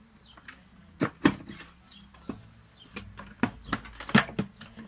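Plastic knocks and clicks as the red plastic housing of an Eta Neptun trio vacuum cleaner is handled and its top cover is lifted off. There are about a dozen short sharp taps at uneven intervals, the loudest a little past four seconds in.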